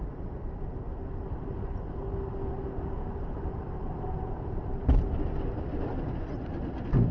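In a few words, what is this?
road noise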